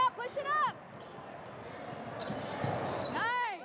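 Basketball sneakers squeaking on a hardwood gym floor during a fast break, with a basketball bouncing. There are several short squeaks in the first second and another quick run of squeaks near the end.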